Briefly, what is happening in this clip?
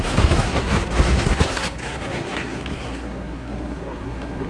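Home-made black powder poured through a paper funnel into a brass cartridge case.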